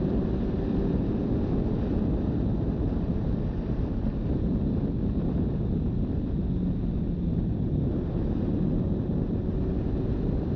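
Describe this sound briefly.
Suzuki GSX-S750 inline-four with an IXRACE aftermarket exhaust running on the move, heard from the rider's position over wind and road rush.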